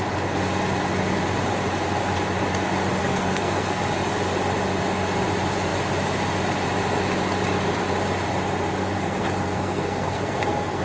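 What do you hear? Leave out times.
Rotary snow blower running steadily as it throws snow into a dump truck: an even engine drone mixed with the rushing hiss of snow streaming from the chute.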